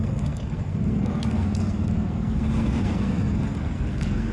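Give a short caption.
A steady low motor-like hum with a rumble under it, and a few faint sharp crackles from burning wood embers.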